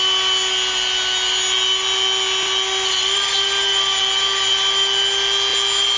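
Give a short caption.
A couple of short knocks.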